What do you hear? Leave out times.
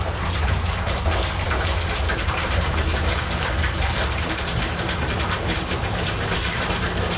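Water from a hose pouring into a portable toilet's plastic holding tank, a steady splashing rush as the tank is filled with its charge of water.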